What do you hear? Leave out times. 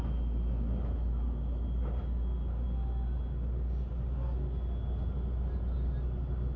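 Ampang Line LRT train heard from inside the carriage: a steady rumble of wheels on rail with a high motor whine.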